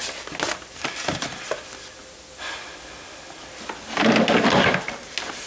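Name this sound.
drawer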